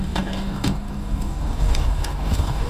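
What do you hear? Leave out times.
Boat motor running with a steady hum over a low rumble, with a couple of sharp knocks.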